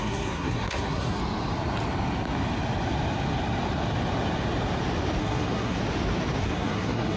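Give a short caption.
Wind blowing across the microphone: a steady, fluttering rumble that grows slightly louder.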